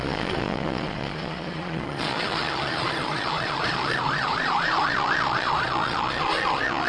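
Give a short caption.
A steady noisy hiss with a low hum.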